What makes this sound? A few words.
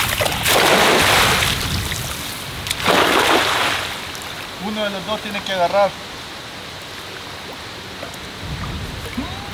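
cast net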